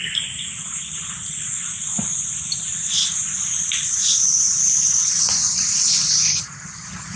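Insects droning in the forest, a steady high-pitched buzz that cuts off abruptly about six and a half seconds in, with a few faint ticks.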